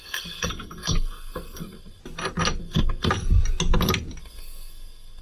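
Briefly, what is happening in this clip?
Steel gears and shafts of a Kubota B7100 tractor's gearbox clinking and knocking against each other and the gearbox case as they are fitted by hand, in irregular clusters of metallic clicks with handling rumble underneath.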